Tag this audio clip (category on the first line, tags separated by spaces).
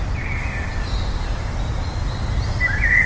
Soundscapes > Nature
data-to-sound Dendrophone phenological-recording field-recording artistic-intervention weather-data natural-soundscape sound-installation raspberry-pi modified-soundscape alice-holt-forest nature soundscape